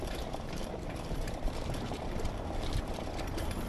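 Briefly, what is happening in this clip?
Bicycle rolling over a brick-paved street.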